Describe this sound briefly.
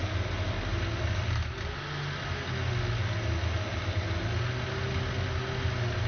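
Angle grinder fitted with a wire wheel running steadily, driving a boat starter's inertia drive held against the wheel to spin it up. A faint steady whirr and hiss, its pitch slowly wavering.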